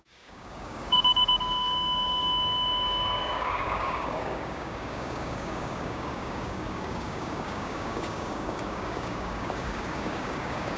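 Steady rumble and road noise of a truck driving on the road. Near the start there is a steady high tone lasting about two and a half seconds.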